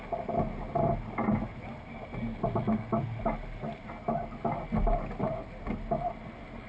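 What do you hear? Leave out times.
Dufour 45e sailing yacht under way: a steady wash of water and wind.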